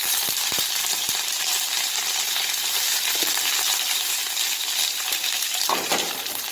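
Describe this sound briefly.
Curry leaves and green chillies frying in hot oil with mustard seeds in a nonstick pan: a steady, dense sizzle with fine crackling and spattering.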